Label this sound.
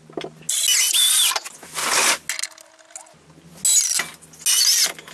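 drill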